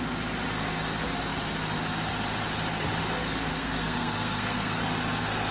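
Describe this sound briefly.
Diesel engine of a SANY wheeled excavator running steadily as it digs.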